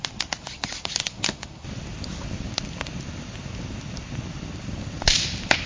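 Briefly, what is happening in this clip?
Small campfire of fatwood and split kindling crackling as it catches.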